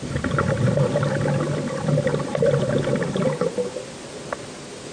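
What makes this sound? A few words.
underwater bubbles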